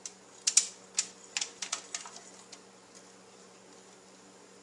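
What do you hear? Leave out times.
Light clicks and ticks as oil and minced garlic drip from a tipped small frying pan onto asparagus on a metal baking sheet.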